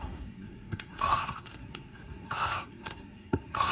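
Three short crackly rasps about a second apart, a tape runner laying adhesive onto cardstock, with a few light clicks of paper handling between.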